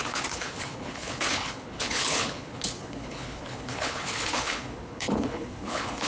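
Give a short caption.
Crumpled kraft packing paper crinkling and rustling as hands dig through it in a cardboard box, along with the box's flaps being handled.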